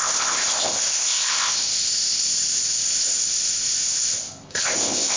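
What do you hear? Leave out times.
Hypertherm plasma cutter on a CNC table cutting 16-gauge mild steel with a loud, steady hiss.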